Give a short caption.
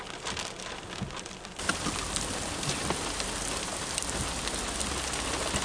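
Rain hitting a vehicle's windshield and body: a steady hiss dotted with many separate drop impacts.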